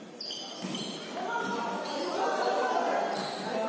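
A volleyball struck twice in quick succession, two sharp slaps about half a second apart early in a rally. Then a crowd of spectators' voices shouting, growing louder over the next few seconds.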